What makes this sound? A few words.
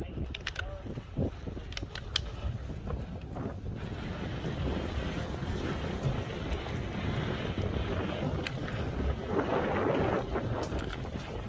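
wind noise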